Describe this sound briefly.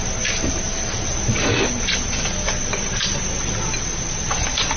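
Steady, high-pitched chirring of night insects, with scattered soft clicks and knocks of a meal being eaten with hands and a spoon from plates and containers.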